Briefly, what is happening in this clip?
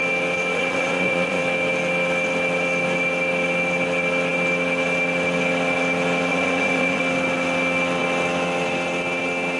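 PAUL K3U800 shaft multi-rip saw running steadily with no cut being made: an even motor hum with a high whine over it.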